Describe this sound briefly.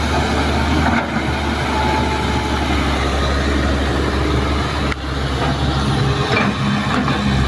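Kobelco hydraulic excavator's diesel engine running under load as it digs, lifts and swings its bucket.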